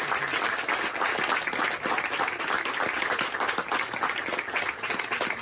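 A congregation applauding: many hands clapping together in a steady, dense patter.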